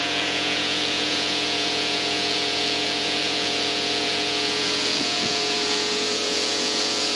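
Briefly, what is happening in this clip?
Self-service coin-operated car wash machine running: a loud, steady hiss with several steady humming tones from its machinery beneath.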